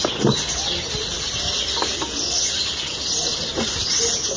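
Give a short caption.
Birds chirping in the background through a faint outdoor hush.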